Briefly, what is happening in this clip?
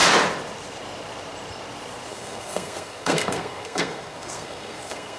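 A clothes dryer being handled on a hand truck.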